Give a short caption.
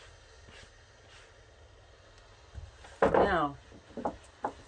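Handling sounds of millinery work: a felt hat, pins and a wooden hat block being moved on a wooden table, with scattered knocks and clicks.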